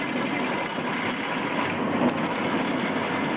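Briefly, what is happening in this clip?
Homemade 2x72 belt grinder, driven by a 3/4 horsepower treadmill motor, running steadily, with a steel workpiece held against the worn abrasive belt at the contact wheel.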